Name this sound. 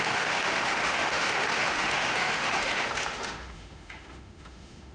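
applause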